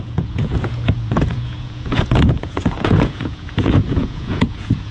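Garden hoses being stuffed into a plastic storage tote and its plastic lid set back on: a string of plastic knocks and thunks, the loudest right at the start and another about two and a half seconds in.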